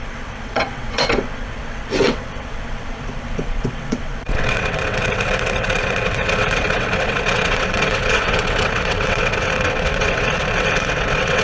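Glass ramekins clinking a few times against the pan, then a steady hum as the lidded pot of water cooks on the stove.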